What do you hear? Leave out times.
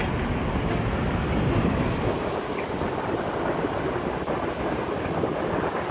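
Wind rushing and buffeting over the microphone of a camera carried on a moving bicycle, mixed with road and traffic noise. It is steady, with rougher gusts later on.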